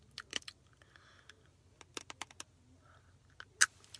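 Hard, dry macaroni clicking and cracking: a few quick clicks at the start, another run about two seconds in, and one loud snap near the end.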